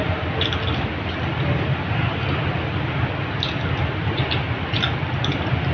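Wet chewing and squishing sounds of a person eating fried fish and rice with her fingers, with a few light clicks, over a steady low hum.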